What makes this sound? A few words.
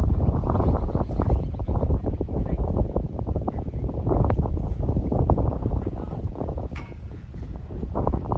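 wind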